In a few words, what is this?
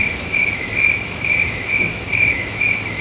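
cricket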